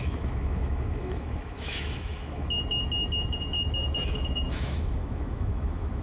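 2010 New Flyer D40LF transit bus with its Cummins ISL9 diesel running with a low steady rumble, two short hisses of released air about two and four and a half seconds in, and a rapid high beeping, about five beeps a second, for about two seconds between them.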